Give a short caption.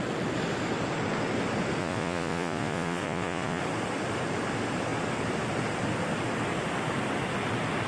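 Steady rush of water flowing over the rocks of a shallow stream.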